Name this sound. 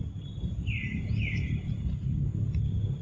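animal call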